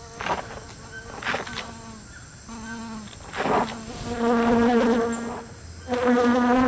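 A fly buzzing, its wavering drone fading in and out and swelling loudest twice, about three and a half and six seconds in, with a few faint ticks between. It cuts off suddenly at the end.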